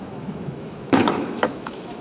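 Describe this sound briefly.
Table tennis rally.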